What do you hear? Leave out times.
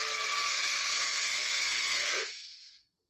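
Small cordless drill running steadily at full speed, drilling a pilot hole in a guitar headstock for a tuner's retaining screw.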